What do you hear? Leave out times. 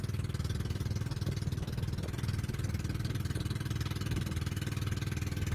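Engine of a small outrigger fishing boat running steadily at cruising speed, a constant low hum.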